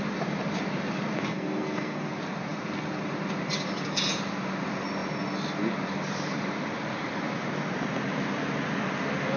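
City transit bus engine running as the bus moves slowly toward the listener, a steady low hum, with a couple of brief clicks about three and a half seconds in.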